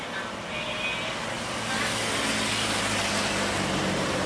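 Twin-engine jet airliner at takeoff thrust, a steady jet-engine roar that grows louder about two seconds in as the aircraft lifts off, with a low engine hum beneath it.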